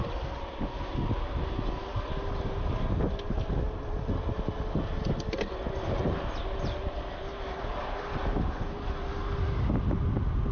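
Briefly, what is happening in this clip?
Wind buffeting the microphone of a bicycle being ridden fast, with a faint steady hum running underneath.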